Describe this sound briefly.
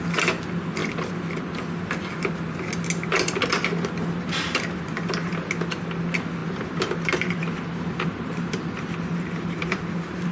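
Scattered small clicks and taps of plastic inkjet-printer parts being handled, pressed and pried apart by hand.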